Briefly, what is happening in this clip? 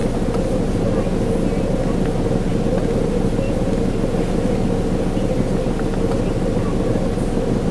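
Steady low hum of an idling car engine, unchanging throughout.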